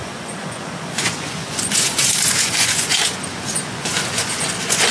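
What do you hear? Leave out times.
Hands working at a wood-fired hearth.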